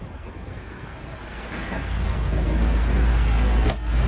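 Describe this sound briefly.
A motor vehicle passing on the road.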